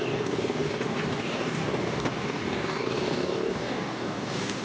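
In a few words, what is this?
engine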